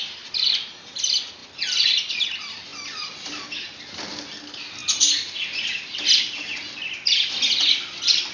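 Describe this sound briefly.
A cage of budgerigars chirping and chattering without pause, in quick irregular bursts, with wings fluttering among them.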